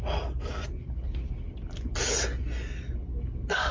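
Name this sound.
exertion breathing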